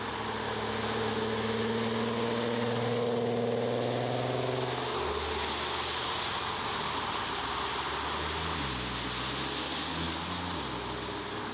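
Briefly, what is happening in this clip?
Volkswagen Golf engine accelerating.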